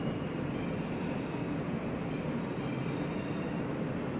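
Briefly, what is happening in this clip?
New York City subway car running through the tunnel.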